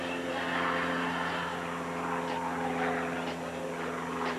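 A steady mechanical hum that holds one pitch without rising or falling, with faint voices in the background.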